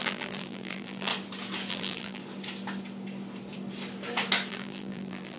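A dog and its handler walking at heel over foam floor mats: soft, irregular patters and rustles, the loudest about four and a half seconds in, over a steady low hum.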